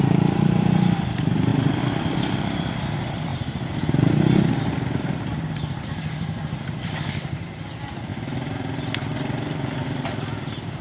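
Small motorcycle engines running at low speed close by, louder for a moment about four seconds in as one moves near, under the chatter of a crowd.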